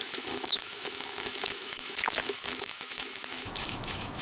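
Precision screwdriver driving tiny screws into the small metal case of a DJI Air Unit during reassembly: irregular small clicks and scrapes of metal on metal as the parts are handled, a few sharper ones among them.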